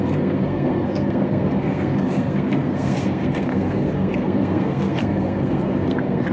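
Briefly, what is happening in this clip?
Eating by hand: fingers squishing and mixing mutton biryani rice on a plate, with chewing and scattered small clicks, over a steady low hum.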